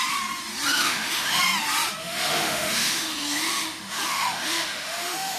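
Karearea Talon V2 5-inch racing quadcopter on 6S with Dalprop Spitfire props, its motors and propellers whining in flight, the pitch rising and falling repeatedly with throttle changes.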